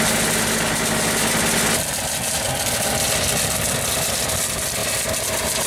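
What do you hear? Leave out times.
Tractor engine running steadily while driving a Clemens EL 50 leaf remover through a vine canopy: a constant machine hum with several held tones.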